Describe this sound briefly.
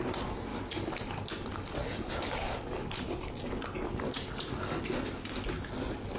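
Close-up eating sounds of several people chewing and lip-smacking as they eat rice and pork curry with their hands: many short, wet clicks and smacks.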